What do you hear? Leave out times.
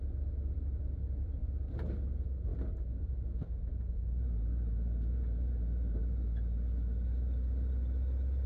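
1970 Chevy C50 dump truck's engine heard from the cab while driving.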